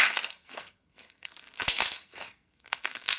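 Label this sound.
slime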